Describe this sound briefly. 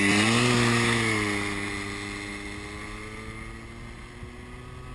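Yamaha Jog R 50cc two-stroke scooter pulling away at full throttle.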